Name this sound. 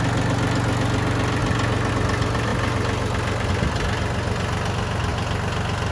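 tractor engine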